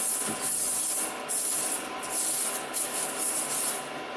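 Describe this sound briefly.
Spatula stirring and scraping sugar across the bottom of an enamel pot as it melts for caramel.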